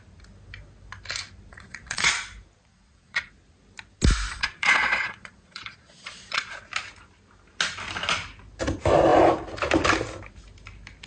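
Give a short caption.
Diecast toy cars clacking against each other and against a hard surface as they are handled and set down: scattered sharp clicks and a few short clattering rattles.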